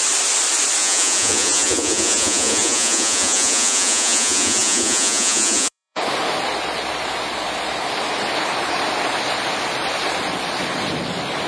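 Steady rush of heavy rain and floodwater running through a street. The sound cuts out for a moment about five and a half seconds in and comes back with a different tone.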